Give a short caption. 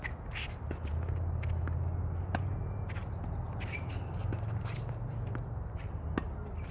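Tennis ball being hit back and forth in a rally.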